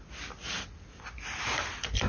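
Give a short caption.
Light handling noise from rough ammolite pieces being moved in a clear plastic compartment box: a few sharp clicks of stone on plastic.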